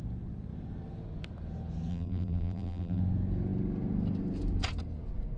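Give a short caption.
Toyota 1KD-FTV four-cylinder turbodiesel pulling away and accelerating, heard from inside the cabin: engine rumble with a siren-like turbo whine rising as it takes off.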